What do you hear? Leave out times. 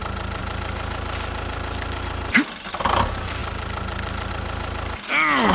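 Tractor engine running steadily with a low, even drone, the sound laid over a toy tractor driving through mud.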